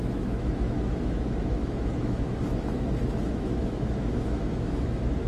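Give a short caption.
Steady low rumble of background noise, with a few brief soft rustles.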